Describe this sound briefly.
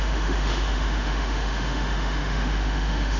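Northern Class 153 and Class 150 diesel multiple units pulling away from the platform, their underfloor diesel engines and wheels rumbling as they move off.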